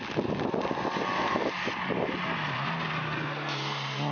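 Renault Clio rally car at speed on a wet stage. Its engine is rough and rapidly pulsing at first, then settles to a steady note that rises as the car accelerates past, with a brief hiss around three and a half seconds in.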